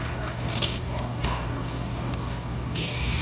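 Needle and sewing thread being pulled through grosgrain ribbon after a running stitch: faint handling rustle, then a soft rasping hiss lasting about a second near the end as the thread is drawn through.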